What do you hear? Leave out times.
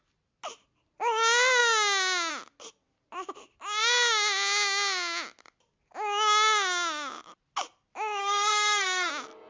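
Newborn baby crying.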